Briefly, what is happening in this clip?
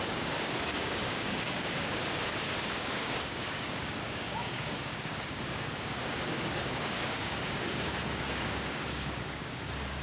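Strong wind blowing across the microphone, with sea surf breaking in the background.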